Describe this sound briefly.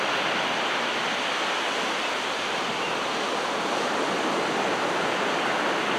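Calm ocean surf.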